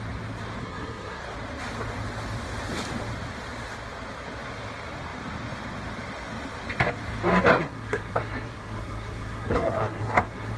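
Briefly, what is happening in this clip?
Wacker Neuson ET90 mini excavator's diesel engine running steadily as it digs in a stony stream bed.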